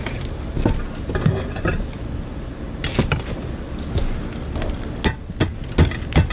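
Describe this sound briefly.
Metal hand tools clinking, knocking and scraping against concrete roof tiles during tile removal: a busy run of sharp clicks and knocks.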